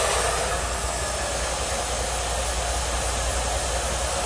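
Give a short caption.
Handheld hair dryer running steadily, blowing air.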